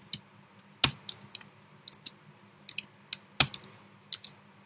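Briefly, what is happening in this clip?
Computer keyboard typing: irregular key clicks.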